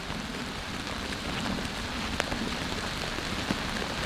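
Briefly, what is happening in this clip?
Steady rain falling, an even hiss.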